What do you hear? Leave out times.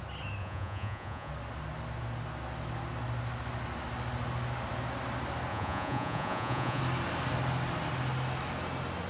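Single-car diesel railcar's engine running as it moves off along the platform.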